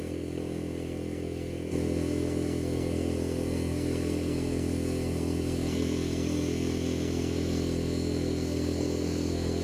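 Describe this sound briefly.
Outboard motor on an inflatable boat running steadily at cruising speed.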